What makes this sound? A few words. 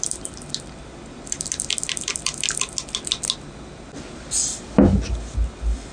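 glass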